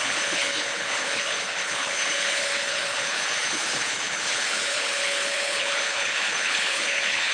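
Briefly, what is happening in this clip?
Vacuum cleaner running steadily through a hose and brush attachment being drawn over a dog's short coat, a constant drone with a steady whine over it.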